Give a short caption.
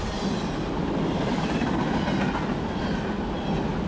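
Intermodal double-stack well cars of a freight train rolling past at speed: a steady loud rumble of steel wheels on rail, with faint high wheel squeals now and then.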